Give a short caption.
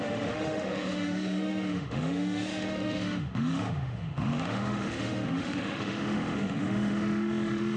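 Mud racing buggy's engine revving hard.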